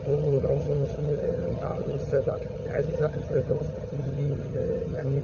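A man speaking continuously into a handheld microphone, over a steady low rumble.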